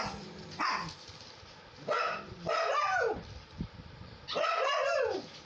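Pugs playing, barking in short yappy bursts about four or five times, with pauses between.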